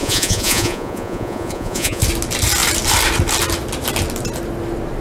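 Foil trading-card pack crinkling and tearing as it is pulled open by hand, a few short irregular rustles, the loudest about three seconds in.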